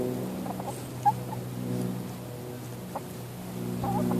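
Hens making low, drawn-out murmuring purrs, broken by a few short higher peeps, the sharpest about a second in, with faint light ticks from the birds moving through dry pine straw.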